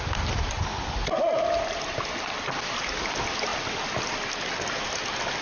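Small stream of water trickling and splashing over rocks in a shallow channel, a steady hiss of running water. There are a few light clicks near the start and a brief pitched sound about one and a half seconds in.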